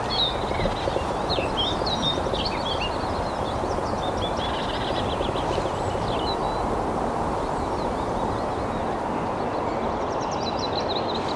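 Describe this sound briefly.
Forest ambience: songbirds singing and calling with many short chirps and trills over a steady background hiss.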